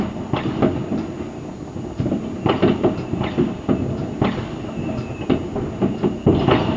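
Fireworks and firecrackers going off: a stream of irregular bangs and crackles, busier about two and a half seconds in and near the end, with a faint falling whistle a little past halfway.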